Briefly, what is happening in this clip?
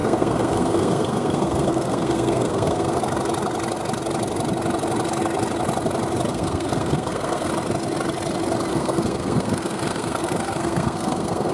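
English Electric Class 37 diesel locomotive's V12 engine running steadily, with a strong, even drone, heard from an open coach window just behind the locomotive and mixed with the train's running noise on the rails.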